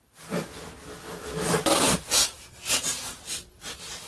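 Blue painter's tape and plastic sheeting being handled and rubbed down while masking a panel: irregular rubbing and crinkling, loudest for about half a second around two seconds in.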